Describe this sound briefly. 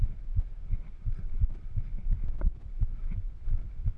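Mountain bike rolling over rocky dirt singletrack, heard through a handlebar-mounted camera: a dense, irregular low rumble and thumping as bumps in the trail jolt the bars and the mount.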